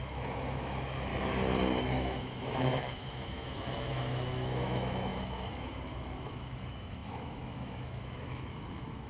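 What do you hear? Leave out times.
Belt-drive Funcopter electric RC helicopter in flight.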